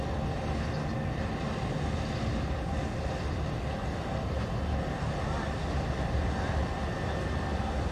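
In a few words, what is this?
engine rumble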